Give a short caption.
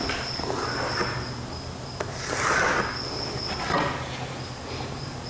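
Plywood being handled, with soft rubbing and scraping and a small knock.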